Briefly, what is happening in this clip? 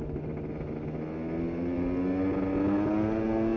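Aprilia SR scooter's two-stroke engine, bored out with a Malossi 172 cc kit, on the move.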